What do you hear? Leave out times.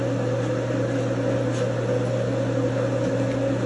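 Steady low hum of a running electric motor, such as a fan, unchanging throughout, with a few faint clicks over it.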